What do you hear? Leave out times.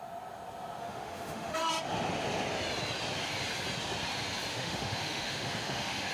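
Passenger train hauled by a ChS4 electric locomotive passing close by.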